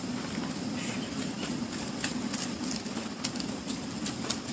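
Gas torch flame burning steadily with a low, even rush, with scattered faint clicks and crackles.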